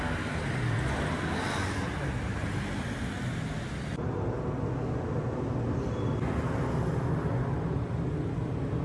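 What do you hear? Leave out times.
Busy city street traffic: car and motor scooter engines running and passing, a steady noise with a low engine rumble.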